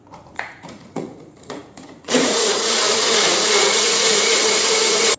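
A few knocks and clicks as the Nutribullet is handled, then the Nutribullet blender runs loud and steady for about three seconds, liquidizing a banana in coconut milk, and cuts off suddenly.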